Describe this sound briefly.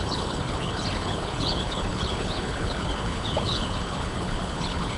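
Outdoor town ambience: a steady wash of background noise with many short, high bird chirps and a few warbling calls scattered throughout, and a low distant hum that comes and goes.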